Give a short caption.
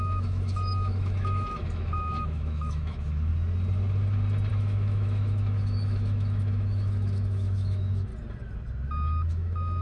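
Motor grader's heavy diesel engine running under load. Its pitch dips and steps back up a few times. A reversing alarm beeps in three runs of five to seven evenly spaced beeps.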